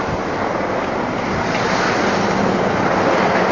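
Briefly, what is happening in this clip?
Airplane engine noise growing steadily louder as the aircraft approaches.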